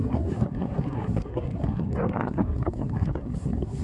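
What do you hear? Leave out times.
Wind buffeting the microphone: a loud, uneven rumble.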